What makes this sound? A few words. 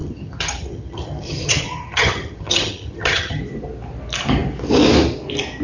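chewing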